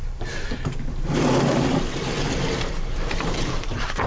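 Sliding chalkboard panel rumbling along its track for about a second, a little over a second in, with a few light knocks around it.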